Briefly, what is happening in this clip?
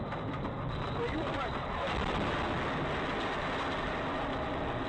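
Loud, distorted noise of a vehicle in motion, with voices in the first part.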